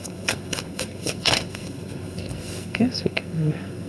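A deck of tarot cards being shuffled and handled: a string of soft card clicks, with one sharper click about one and a half seconds in.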